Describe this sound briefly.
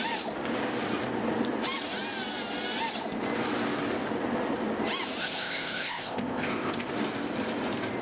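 Forestry harvester working: its diesel engine and hydraulics run steadily underneath.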